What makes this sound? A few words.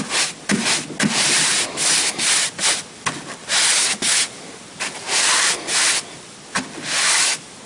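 paintbrush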